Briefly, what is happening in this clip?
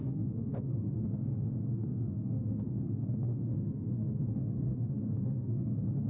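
Airbus A330-300 cabin noise heard from a window seat behind the wing on approach: a steady, deep drone of engines and airflow, loud and distorted by a wrongly set microphone. A few faint clicks sound through it.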